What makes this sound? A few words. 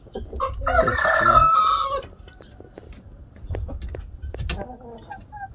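rooster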